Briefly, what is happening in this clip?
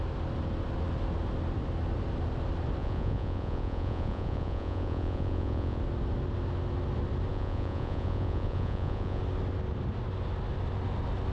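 Motorcycle engine running at a steady cruise, with steady wind and road noise.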